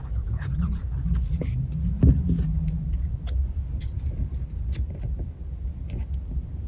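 Paper and card pieces handled and positioned on a craft desk: faint rustling and light clicks, with one sharp knock about two seconds in.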